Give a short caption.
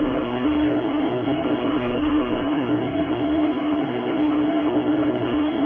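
Steady electrical hum with a few strong steady tones over hiss, on the 1968 mission-commentary audio line during a gap between call-outs. Nothing starts, stops or changes.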